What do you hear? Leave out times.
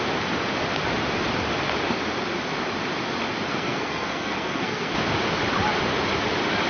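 Shallow, rocky mountain river running over boulders in rapids: a steady rush of water.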